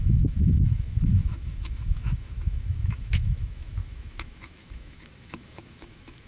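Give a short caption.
Kitchen knife cutting and scraping through a raw chicken leg on a wooden cutting board as the meat is worked off the bone, with small scratchy clicks and soft knocks of meat and knife against the board.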